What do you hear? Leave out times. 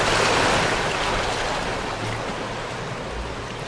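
Soft wash of gentle waves fading out gradually to silence.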